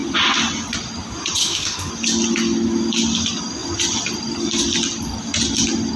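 Workshop ambience: a steady low machine hum that swells and fades every couple of seconds, with scattered sharp clicks and taps.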